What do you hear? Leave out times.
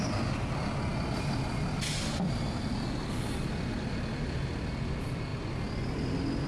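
City buses pulling away and driving past one after another, their engines making a steady low rumble.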